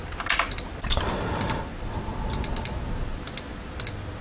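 Computer keyboard keys being pressed, a few scattered clicks, several in quick pairs.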